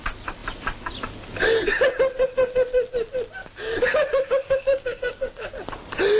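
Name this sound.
laughter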